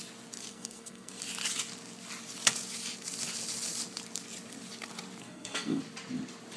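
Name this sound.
plastic bag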